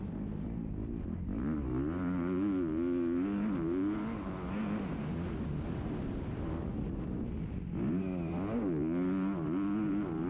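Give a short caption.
Motocross bike engine heard from on board, revving up and falling back again and again as the rider accelerates and rolls off the throttle around the track.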